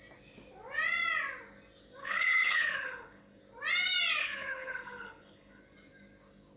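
A cat meowing loudly three times in quick succession, each call rising then falling in pitch, the third the longest and sliding down at its end. It is crying to have a closed door opened.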